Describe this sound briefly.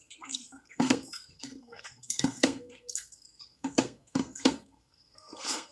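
Close-up wet chewing and lip-smacking of a person eating steamed rice by hand, with many short, irregular mouth clicks.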